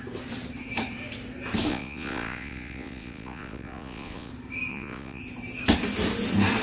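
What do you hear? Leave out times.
Packing tape on a cardboard box being slit and the flaps worked open by hand: scraping and rustling of tape and cardboard with a few sharp knocks.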